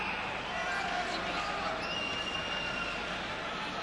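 Indoor arena crowd noise with long, high, steady whistles, one at the start and another about two seconds in.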